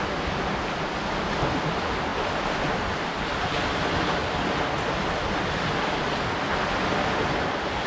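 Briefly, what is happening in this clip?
Lake Superior waves washing on a rocky shore, heard as a steady, unbroken wash, with wind blowing and gusting on the microphone.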